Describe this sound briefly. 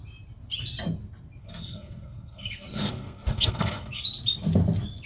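Canaries giving short high chirps several times, with light rustles and knocks between them.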